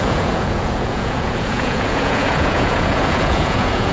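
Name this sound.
ocean waves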